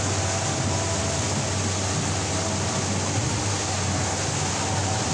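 Speedboat engines running steadily underway: a constant low drone mixed with rushing water and wind noise, heard from inside the covered passenger cabin.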